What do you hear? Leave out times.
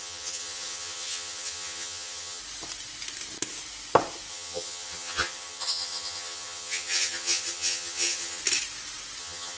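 Food sizzling steadily in a frying pan, with scattered knocks and scrapes of a utensil stirring against the pan.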